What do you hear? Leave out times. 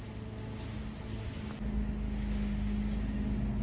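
Airplane passing overhead: a steady engine drone, with wind rumbling on the microphone.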